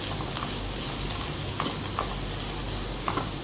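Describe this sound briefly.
Dark-roasted beef pieces sizzling in a non-stick frying pan while a wooden spatula stirs them, with short scrapes and taps of the spatula scattered through the steady hiss.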